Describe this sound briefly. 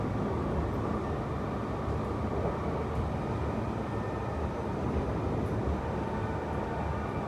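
Kawasaki C151 metro train heard from inside the car while running: a steady rumble of wheels on rail with a faint motor whine.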